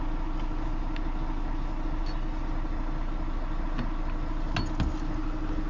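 Fire-fighting truck's engine running steadily with a constant hum. A few light clicks cut through it, the sharpest about five seconds in.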